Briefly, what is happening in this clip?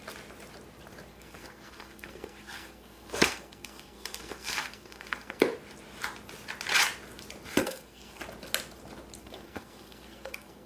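Cane Corso gnawing on a giant milk bone chew: irregular crunches and crackles as its teeth work the chew.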